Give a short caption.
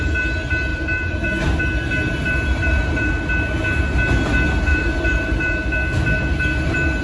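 Freight cars of a BNSF train rolling past close by, a steady rumble of wheels on rail with a few sharp clacks, and a steady high-pitched tone over it.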